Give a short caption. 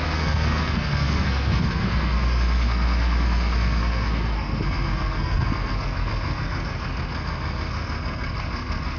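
Caterpillar 3116 inline-six diesel engine idling steadily with a fine rapid clatter.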